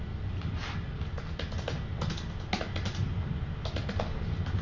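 Typing on a computer keyboard: a dozen or so irregular keystroke clicks over a low steady room hum.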